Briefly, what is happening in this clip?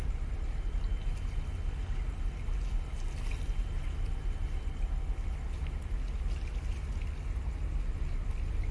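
A steady low rumble with no distinct events, unchanging in level throughout.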